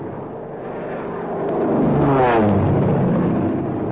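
Propeller aircraft flying low overhead: its engine drone swells to a peak about halfway through, then drops in pitch and fades as it passes.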